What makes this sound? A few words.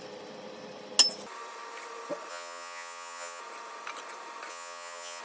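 egg steamer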